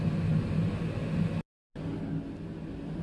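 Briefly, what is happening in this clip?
Soup at a rolling boil in a stainless-steel pot on a gas stove: a steady rushing noise under a low, constant hum.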